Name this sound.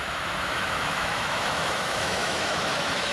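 passenger train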